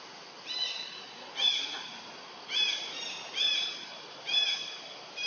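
Short, high-pitched animal call repeated six times, about once a second, each note rising then falling.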